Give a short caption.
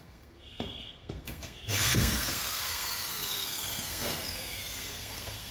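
Electric drill running in two bursts.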